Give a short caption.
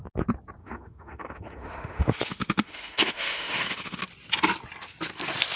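Steel tie wire being worked by hand with a small tool against a concrete beam and rebar: rasping scrapes and scattered sharp metallic clicks.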